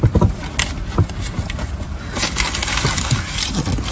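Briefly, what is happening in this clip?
Tesla Model 3 interior trim being worked loose and handled: scattered clicks, taps and rustling as clips release and pieces are moved.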